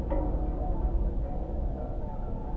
Vasaknos, Lithuania, fish feeder
windy day. geophone on monstrous metallic fish feeder